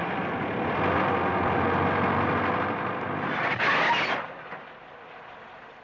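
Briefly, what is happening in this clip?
Hindustan Ambassador car driving up a dirt road: engine hum and tyre noise swelling as it approaches.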